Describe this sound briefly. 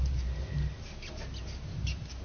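Scissors cutting a rubber strap: quiet, irregular snips and small clicks, with low rumble from the strap being handled.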